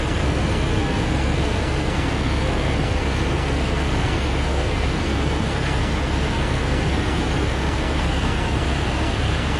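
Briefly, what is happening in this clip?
Airbus AS350 Écureuil helicopter in cruise flight: the steady, loud drone of the main rotor and turbine, deep at the bottom, with a faint high whine held steady above it.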